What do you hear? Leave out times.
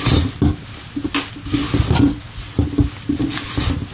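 Rubber spatula scraping and knocking against a stainless steel mixing bowl in irregular strokes, stirring stiff, crumbly cookie dough.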